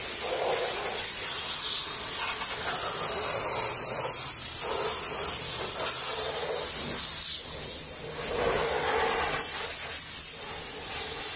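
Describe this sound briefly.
High-pressure water jet from a pressure-washer lance blasting a truck's wheel rim and tyre: a loud, steady hiss of spray, its tone swelling and fading as the jet sweeps over the metal rim and rubber.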